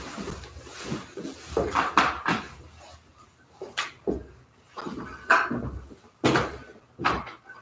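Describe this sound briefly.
Irregular handling noises at an altar: rustling of cloth and vestments with scrapes and several light knocks and clicks.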